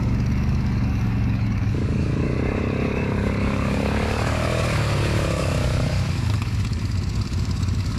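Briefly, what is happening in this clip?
ATV engines running while riding along a dirt trail, a steady close drone.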